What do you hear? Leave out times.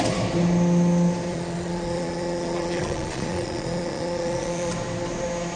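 Hydraulic metal-chip briquetting press running.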